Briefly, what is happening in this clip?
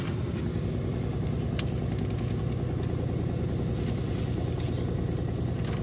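Suzuki Mehran's 800 cc three-cylinder petrol engine started from cold.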